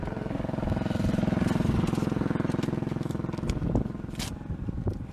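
A small engine running steadily, growing louder to a peak about two seconds in and fading by about four seconds. A short sharp crackle follows soon after.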